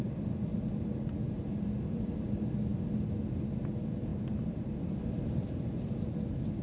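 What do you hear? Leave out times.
Airbus A320 cabin noise on final approach: steady engine and airflow noise with a steady hum.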